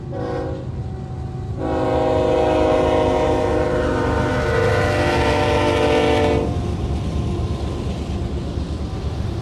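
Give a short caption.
Diesel freight locomotive's air horn sounding a chord: one short blast.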